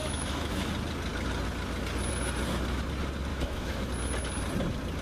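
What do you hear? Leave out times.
1959 Chevy Viking tow truck's engine running steadily and powering the wrecker winch as the cable drags a shipping container.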